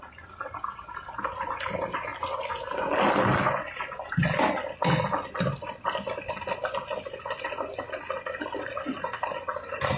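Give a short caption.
Sauce simmering and bubbling in a stainless steel pot around a braising whole chicken.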